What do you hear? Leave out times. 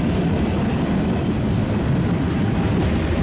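Diesel freight train passing.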